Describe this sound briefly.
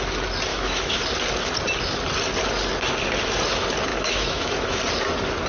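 Meat and vegetables sizzling in a metal pot as a basket of cut cabbage is tipped in on top, with a few sharp knocks.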